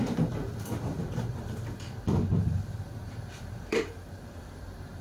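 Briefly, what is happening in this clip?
Kitchen handling sounds: a short rustle and clatter.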